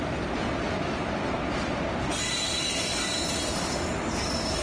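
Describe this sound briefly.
Twin WAG-7 electric locomotives hauling a goods train through the station without stopping.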